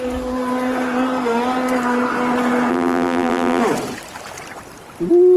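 Electric motor of a Traxxas Blast RC boat running on the water with a steady whine, which rises slightly and then cuts off about three and a half seconds in as the throttle is released. About a second later it gives a short, louder, higher-pitched burst of whine that rises and then drops away.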